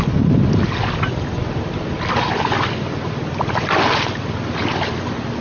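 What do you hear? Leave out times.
Water splashing and sloshing in a shallow muddy ditch as someone works in it by hand, with wind buffeting the microphone.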